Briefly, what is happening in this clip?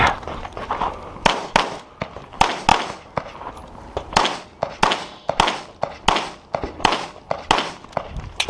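Rapid pistol fire from an STI Open-division competition pistol.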